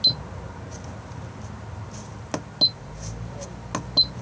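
Coachman caravan control panel being operated: three button presses, each a short click followed a moment later by a brief high beep from the panel.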